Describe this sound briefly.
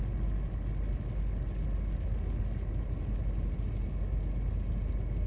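Steady road noise heard inside a car cruising on a wet expressway: the low drone of tyres and engine, with a faint steady hum above it.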